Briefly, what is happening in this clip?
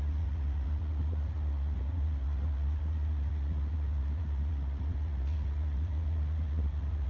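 Industrial exhaust fan behind a louvered shutter running with a loud, steady low drone and hum.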